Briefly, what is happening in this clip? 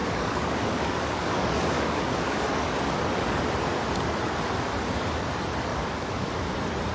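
Fast-flowing floodwater rushing and churning through a street in a steady, unbroken rush.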